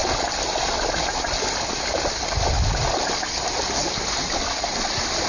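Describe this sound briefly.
Water and mud sloshing as a pair of bullocks and a plough wade through a flooded field.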